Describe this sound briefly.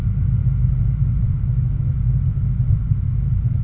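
2005 Pontiac GTO's LS2 V8 running steadily at low revs, heard from inside the cabin.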